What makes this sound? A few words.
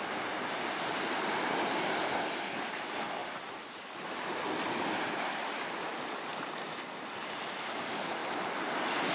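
ocean waves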